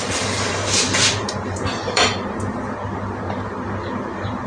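Crockery being handled: one sharp clink of china about two seconds in, with a few faint light knocks of bowls and spoon around it.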